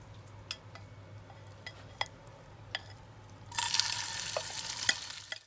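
Hot canola oil in a nonstick frying pan, with scattered faint ticks over a low steady hum. About three and a half seconds in, the egg-soaked potato chip mixture is poured in and sizzles loudly, with a few clicks of a plastic spatula against the pan. The sound cuts off abruptly about five and a half seconds in.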